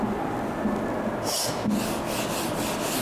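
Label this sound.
whiteboard eraser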